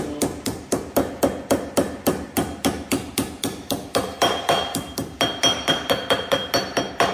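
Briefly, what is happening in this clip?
A small hammer tapping a new wiper seal into the steel gland of a Case 621 wheel loader's bucket curl cylinder, which is clamped in a vise.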